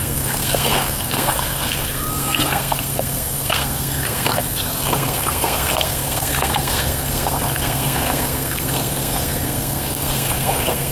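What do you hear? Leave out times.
Small dogs running and splashing at the water's edge of a sandy beach.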